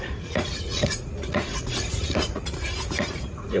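A large knife chopping tuna flesh into cubes on a wooden chopping block: about six sharp chops, a little under one a second.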